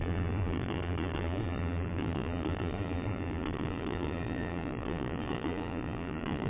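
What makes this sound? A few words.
train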